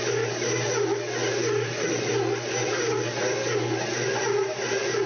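Electric stand mixer running steadily, its dough hook kneading a ball of pizza dough in the steel bowl, with the dough already come together at the end of kneading.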